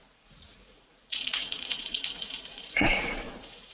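Typing on a computer keyboard: a quick run of keystrokes, then one heavier, louder key strike about three seconds in.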